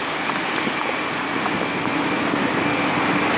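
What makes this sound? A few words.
engine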